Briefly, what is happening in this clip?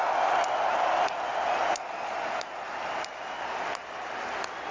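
Large stadium crowd cheering and applauding in a standing ovation.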